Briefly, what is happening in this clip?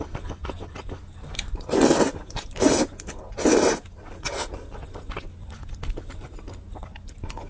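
Close-miked slurping and chewing of spicy instant noodles in sauce.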